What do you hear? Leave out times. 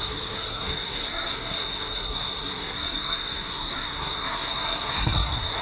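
Crickets chirping steadily.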